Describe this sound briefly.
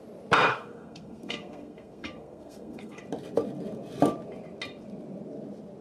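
Metal clanks and knocks from a heavy cast-iron brake rotor and hub assembly being handled, turned over and set down on wooden blocks.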